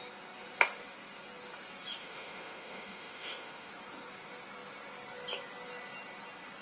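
A steady, high-pitched drone of insects, with a single sharp click a little under a second in.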